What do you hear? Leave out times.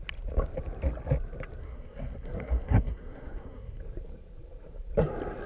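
Water heard through a camera held underwater while snorkeling.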